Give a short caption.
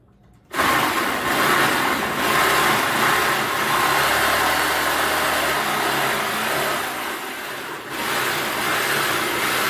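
Electric jigsaw cutting through 3/4-inch marine plywood.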